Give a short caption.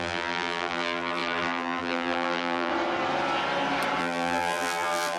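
Several four-cylinder dash-series race cars running at speed on a paved oval. Their engines rise and fall in pitch without pause as they pass and accelerate off the turns.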